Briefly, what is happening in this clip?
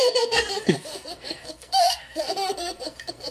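A toddler laughing hard in three bursts of quick, repeated giggles with short pauses between.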